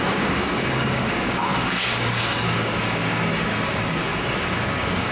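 Steady background hum and hiss of the room, with a low drone underneath and a couple of faint brief sounds about one and a half to two and a half seconds in.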